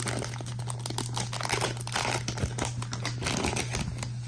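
Plastic wrapper of a 2021-22 Donruss basketball card pack crinkling and tearing as it is ripped open and handled: a dense run of irregular crackles, loudest at the start and again about two seconds in.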